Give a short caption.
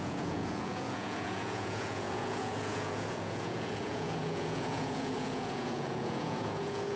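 Dirt-track stock car engines running hard at racing speed, loud and steady, their pitch rising and falling as the cars go around the oval.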